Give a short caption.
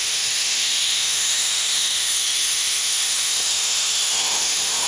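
3M Accuspray 16580 gravity-feed spray gun hissing steadily as compressed air atomises gelcoat.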